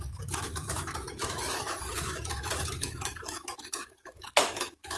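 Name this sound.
rain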